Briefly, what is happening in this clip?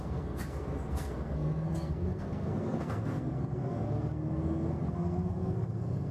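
Cummins ISL9 diesel and Allison B400R automatic transmission of a Nova Bus LFS, heard from inside the passenger cabin.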